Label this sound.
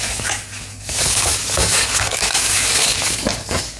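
paper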